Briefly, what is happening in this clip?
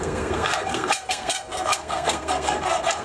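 Hand file rasping in quick back-and-forth strokes on a freshly sand-cast aluminium part held in a vise, in two runs of strokes, over a steady hum.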